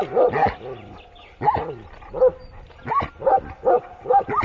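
A dog barking repeatedly, about ten short barks with a pause of about a second near the start.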